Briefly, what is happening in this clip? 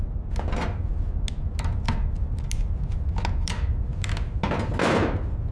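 Hand-tool work: a string of sharp clicks and taps over a low steady hum.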